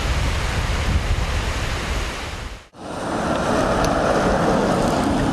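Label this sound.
wind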